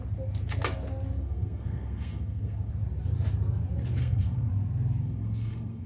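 Loose hedgehog-cage bedding being scooped by hand from a plastic crate into a cardboard box, heard as a few short rustles and scrapes over a steady low hum.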